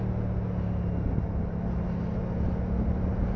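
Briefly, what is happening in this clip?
Yamaha MT-07's 689 cc parallel-twin running through an Akrapovic full exhaust at steady riding revs.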